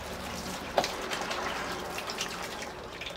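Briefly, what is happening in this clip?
Water running from a tap and splashing over a wet baby monkey into a plastic basin.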